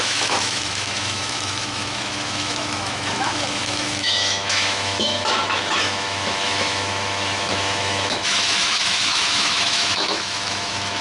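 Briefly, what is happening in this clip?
Stir-frying in a wok: a metal ladle clanks and scrapes against the wok.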